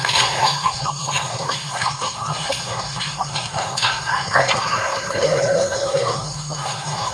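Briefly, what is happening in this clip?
Caged ready-to-lay hens clucking and calling.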